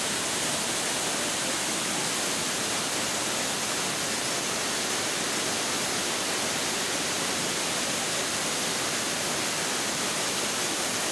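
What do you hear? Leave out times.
Iguazu Falls: a loud, steady rush of a massive waterfall, a dense, even wash of falling water with no let-up.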